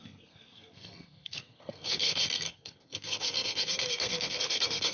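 Hand file rasping over a small metal piece that has just been cut with a hacksaw. A short burst of strokes comes about two seconds in, then a brief pause, then fast, even back-and-forth filing.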